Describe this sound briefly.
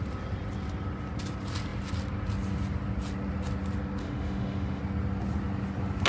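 Steady low hum of road traffic.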